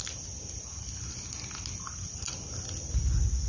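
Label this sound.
insects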